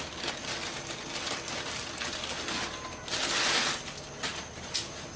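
Clear plastic packaging rustling and crinkling as a folded camping chair in its carry bag is pulled out of it, with a louder rustle about three and a half seconds in and two short clicks near the end.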